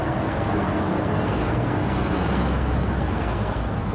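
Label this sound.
road traffic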